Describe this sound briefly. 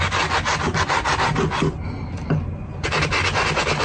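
Sandpaper sponge pad scrubbed rapidly back and forth over the rusty steel blade of a carving chisel coated in baking soda paste, scrubbing off the rust. It goes in several bouts with brief pauses between them.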